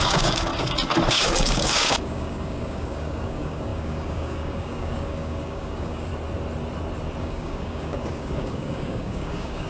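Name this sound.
car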